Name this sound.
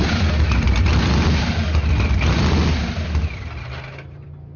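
truck engine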